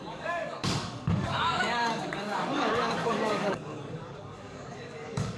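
Volleyball being struck by hand: a sharp slap about half a second in, a louder thud just after, and another hit near the end, over a crowd of spectators shouting and talking.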